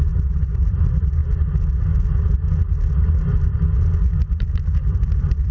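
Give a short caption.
Wind rushing over a handlebar-mounted GoPro's microphone on a road bike riding at speed: a loud, steady low rumble, with the tyres rolling on asphalt beneath it.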